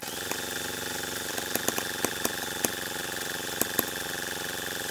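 Toyan FS LF200 miniature two-cylinder four-stroke gasoline engine being spun by its electric starter, a steady whirring with scattered sharp pops as it tries to fire but never catches. It cuts off suddenly near the end. The engine will not start, which the owner thinks may come from the fuel premix or the carburettor tuning at altitude.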